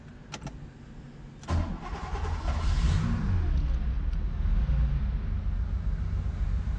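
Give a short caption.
A few key clicks.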